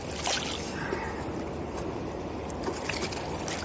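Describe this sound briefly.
Shallow water sloshing and trickling, with a few short clicks and small splashes.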